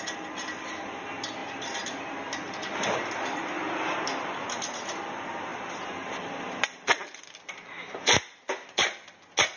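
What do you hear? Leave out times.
Impact wrench with a 100 ft-lb torque stick running the wheel's lug nuts down tight, in a long series of short bursts with pauses between them.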